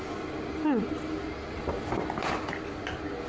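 A few sharp light knocks and clicks as small cardboard gift boxes are handled and set down on a countertop, over a faint steady hum.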